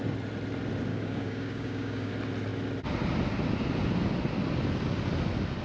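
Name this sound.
motorcycle engine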